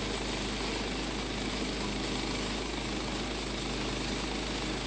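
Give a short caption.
Woodland Mills HM130MAX bandsaw mill's gas engine starting and idling.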